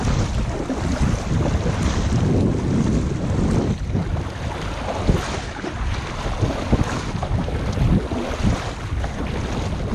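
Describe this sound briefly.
Wind buffeting the microphone of a camera on a kayak.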